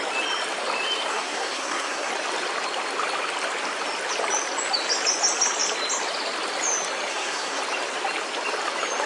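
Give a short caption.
Stream flowing steadily, with birds chirping in short bursts now and then.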